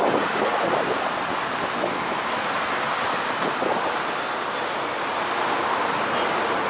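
Steady hum of road traffic, with wind buffeting the microphone in a few loud gusts at the start.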